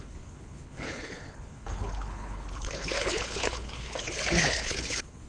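Bare feet wading through shallow, muddy pond water, sloshing and splashing for a few seconds, then cutting off suddenly.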